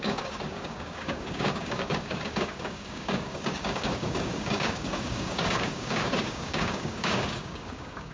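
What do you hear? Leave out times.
Heavy machine's diesel engine running under many loud, irregular knocks and clatters of rock and metal, the kind a bulldozer makes shoving and tipping big stones.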